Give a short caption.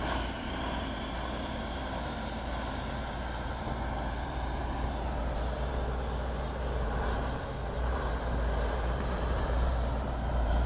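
Cummins six-cylinder diesel of a 1994 Case IH 9270 Steiger four-wheel-drive tractor running just after a start, first at a low steady idle.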